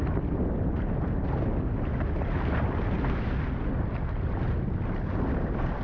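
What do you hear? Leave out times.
Strong wind buffeting the kayak-mounted camera's microphone, a loud steady low rumble, with splashing from the paddle strokes and spray mixed in.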